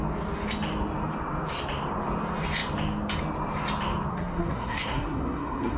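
A filler spreader scraping body filler across a bumper panel in short, irregular strokes.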